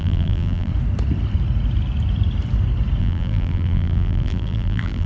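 Outdoor pond-bank ambience: a steady low rumble of wind on the microphone under a continuous high-pitched, evenly pulsed trilling chorus. A few sharp clicks come about a second in and twice near the end.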